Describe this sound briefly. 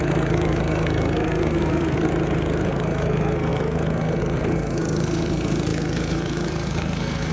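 Small petrol engine of a walk-behind vertical core aerator running steadily while the machine punches cores in the turf.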